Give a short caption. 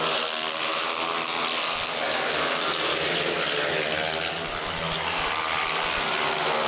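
Speedway bikes racing: several 500cc single-cylinder methanol-fuelled speedway engines running hard together, their pitch swelling and falling again and again as the bikes pass round the track.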